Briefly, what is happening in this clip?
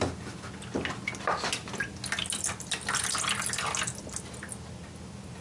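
Wet photographic paper lifted out of a plastic tray of processing liquid, with a few light knocks and splashes.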